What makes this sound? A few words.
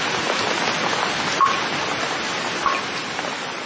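rain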